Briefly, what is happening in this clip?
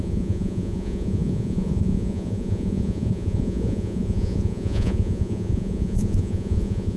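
Steady machine hum of operating-theatre equipment, with several held low tones under a low rumble.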